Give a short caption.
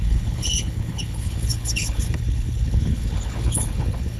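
Diesel engine of a small crawler bulldozer running steadily under work, with scattered short high-pitched squeaks and metallic clinks over it.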